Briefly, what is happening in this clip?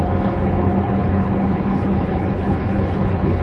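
Large container ship's diesel engine running, a low steady drone with a hum.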